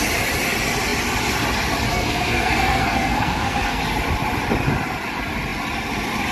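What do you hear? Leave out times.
LNER A4 steam locomotive 60007 Sir Nigel Gresley running slowly into the platform with its coaches.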